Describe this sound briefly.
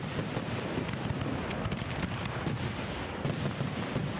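Fireworks display: aerial shells bursting overhead in a dense, continuous run of bangs and pops.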